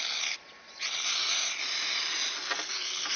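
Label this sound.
spray can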